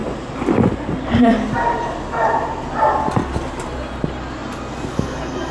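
Muffled voices in the background, with a few sharp clicks in the second half.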